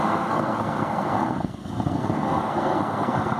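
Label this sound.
gas torch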